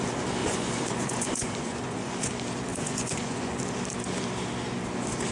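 Handling noise from fingers working wires and a camera held right at the microphone: scattered small clicks and rustles, the loudest about a second in, over a faint steady hum.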